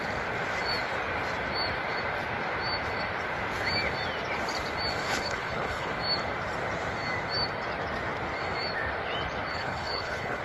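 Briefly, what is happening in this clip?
Outdoor birdsong over a steady rushing hiss.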